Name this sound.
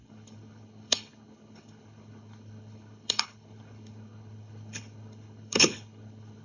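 scissors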